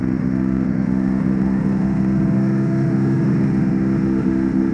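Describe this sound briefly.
Quicksilver ultralight aircraft engine running steadily at an even speed.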